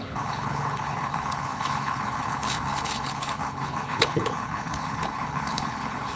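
Fresh lettuce and greens handled on a metal plate, with small clicks and one sharper knock about four seconds in. Under it, a steady motor hum starts just after the beginning and cuts off suddenly at the end.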